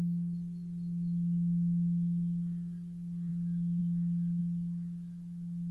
Rue de l'Église, Flines-lès-Mortagne, France - Flines-Lez-Mortagne (Nord) - église
Flines-Lez-Mortagne (Nord)
église - Tintement manuel cloche aigüe
Hauts-de-France, France métropolitaine, France, 28 April, 11:00